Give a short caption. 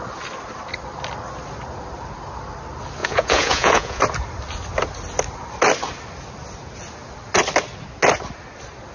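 Kicks striking a plastic Bissell vacuum cleaner, sharp knocks of hard plastic.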